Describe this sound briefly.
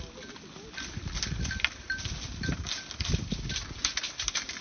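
A flock of sheep jostling and feeding on carob pods knocked down from the tree.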